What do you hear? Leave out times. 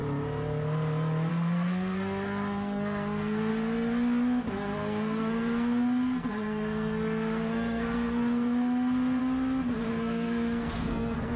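Mitsubishi Lancer Evolution X race car's turbocharged 4B11 four-cylinder at full throttle, heard from onboard.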